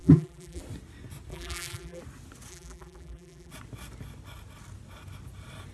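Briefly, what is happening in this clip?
Pencil strokes scratching on paper as a drawing is shaded, in quick runs of short strokes with brief pauses.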